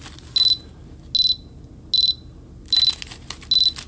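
Backcountry Access Tracker 2 avalanche beacon in search mode beeping at a steady high pitch, five short beeps about 0.8 s apart. Over them, aluminium foil crinkles as it is squeezed tightly around the transmitting beacon, at the start and again more loudly near the end; the foil shields the signal the searching beacon picks up.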